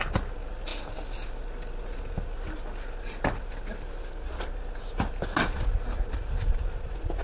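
Scattered sharp knocks, one far louder than the rest about five seconds in, with a low wind rumble on the microphone growing in the second half.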